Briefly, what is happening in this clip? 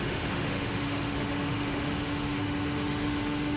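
Turbocharged Honda B16A2 1.6-litre inline-four pulling at full throttle, heard from inside the cabin.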